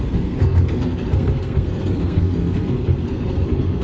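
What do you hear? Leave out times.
New York City subway 7 train car running on elevated track, heard from inside the car: a steady low rumble of the wheels on the rails, with faint clicks over it.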